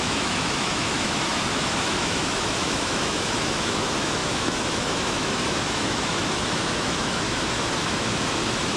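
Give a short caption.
Waterfall rushing close by.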